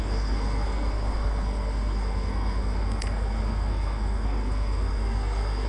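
Steady background hum and hiss, with a single sharp computer-mouse click about three seconds in.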